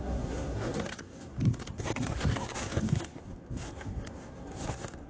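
Paper bag and cardboard packaging rustling and crinkling as a bag of shopping is handled, with irregular crackles.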